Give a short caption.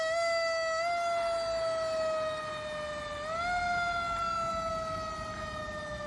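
Siren of a 2015 Pierce Arrow XT tower ladder fire truck responding to a call.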